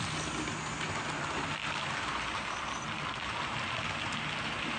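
Model railway train, a steam-outline locomotive hauling a rake of coaches, running along the track: a steady whirr from the locomotive's motor with a fine rattle of wheels on the rails.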